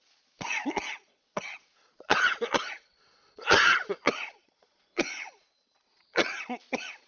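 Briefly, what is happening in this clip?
A person's coughing fit.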